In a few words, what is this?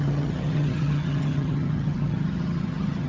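traffic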